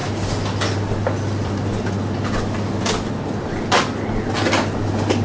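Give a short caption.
Footsteps on a shop floor, a scatter of irregular taps and clicks, over a steady low hum of shop room tone.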